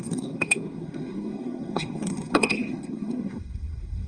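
Hands pressing and squashing soft clay wads onto a metal pottery wheel head around an upturned leather-hard teapot, with a few sharp clinks. A low rumble begins near the end.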